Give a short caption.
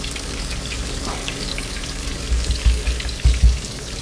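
Egg-washed, floured slices of elk heart frying in a shallow layer of hot oil in a pan: a steady sizzle with fine crackles.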